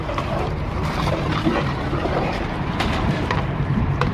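Beef and masala boiling hard in a large aluminium pot, a steady bubbling, hissing wash of steam. A metal ladle knocks sharply against the pot four times.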